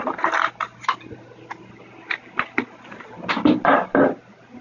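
Cardboard gift-style box being handled: scattered light rustles and taps of the lid and inner tray, with a few louder knocks a little before the end as the lid is set down on the table.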